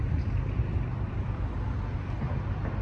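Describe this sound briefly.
A motor vehicle's engine running close by.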